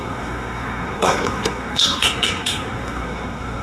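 A quick run of about six or seven sharp clicks close to the microphone, starting about a second in and over within about a second and a half.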